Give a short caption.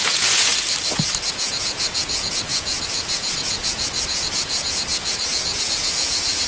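Insects chirring in a fast, even pulse.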